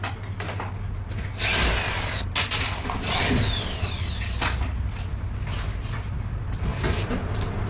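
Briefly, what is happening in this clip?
Large PVC ceiling panel being pushed up and slid along a metal ceiling frame by hand: scattered knocks and clicks.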